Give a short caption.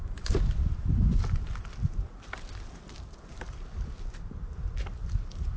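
Footsteps over dry leaves and brush with scattered sharp crunches and clicks.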